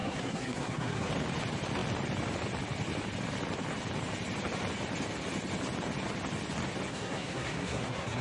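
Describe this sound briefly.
Moving passenger express train running steadily along the track: a constant rumble of wheels on rail mixed with rushing air.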